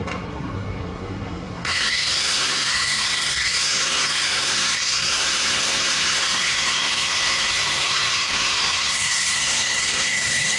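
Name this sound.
angle grinder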